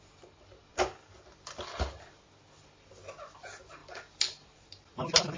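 Plastic clicks and knocks as a replacement lamp module is pressed and seated into an Epson projector's lamp bay: a few separate sharp clicks, then a short cluster of handling knocks near the end.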